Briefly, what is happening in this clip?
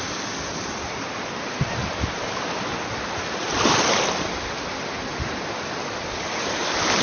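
Small waves washing up over wet sand at the shoreline.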